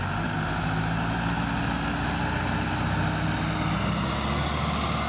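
Massey Ferguson tractor's diesel engine working hard under a heavy load, pulling a loaded sugarcane trolley; the engine note rises slowly over a few seconds as it pulls.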